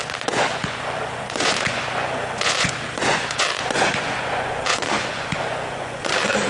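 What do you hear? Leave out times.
A Magnus Fireworks 'Summer Cocktail' 500-gram consumer firework cake firing: a rapid, irregular series of sharp launch thumps and bursting breaks.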